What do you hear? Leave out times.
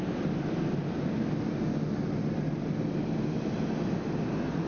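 Claas Xerion tractor's diesel engine running steadily under load as it drives across a silage clamp, pushing and compacting the crop. A faint high whine drifts up and down in pitch above the engine.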